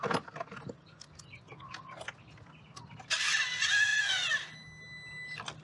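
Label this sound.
cordless drill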